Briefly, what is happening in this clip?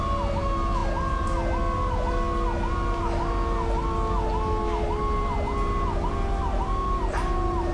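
Sirens sounding.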